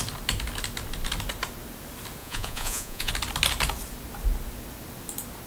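Typing on a computer keyboard: a quick run of key clicks for about four seconds, then a couple of scattered keystrokes.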